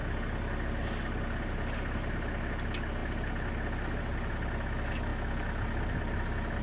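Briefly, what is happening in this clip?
A vehicle engine idling steadily, with a few faint clicks.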